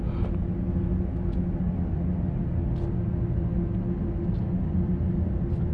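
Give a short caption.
A steady low rumbling drone with several held low tones.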